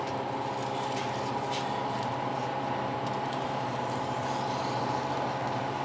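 Harvest Right medium freeze dryer running steadily after its pre-cool, with a hum of several fixed tones. A few faint clicks and scrapes come as a metal tray is slid onto its shelf.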